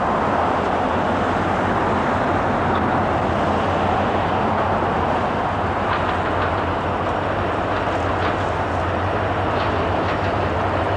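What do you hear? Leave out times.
Diesel freight locomotives led by an EMD SD70M-2 approaching at track speed. A steady low engine drone runs under rumbling noise and grows gradually louder.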